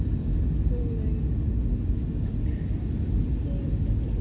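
Steady low rumble of an Airbus A320 heard from inside the passenger cabin as it descends to land: engine and airflow noise.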